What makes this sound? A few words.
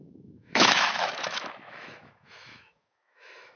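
shotgun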